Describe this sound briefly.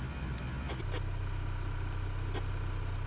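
Towboat's engine running under load while towing a large motor yacht, its note stepping up and down several times as the throttle is changed.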